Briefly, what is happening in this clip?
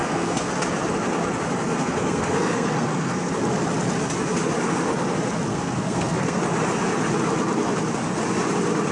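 Bamboo train (norry) running along the rails at speed: a steady, loud rattle of its steel wheels on the track with the hum of its small engine.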